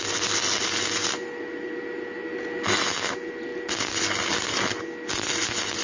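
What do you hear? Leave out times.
Stick-welding arc from a Stanley Star 4000 inverter welder: the rod electrode crackles and sizzles on a rusty steel hinge, breaking off and restarting several times. A faint steady hum runs beneath it.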